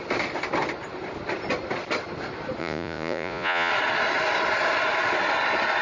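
Passenger-car wheels clicking unevenly over rail joints. About four seconds in, a loud steady hiss starts suddenly: the steam locomotive's boiler blowdown, blasting water and steam out of the side of the boiler to clear sediment.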